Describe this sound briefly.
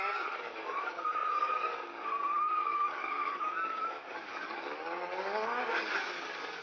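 Sportbike engine revving hard up and down during stunt riding.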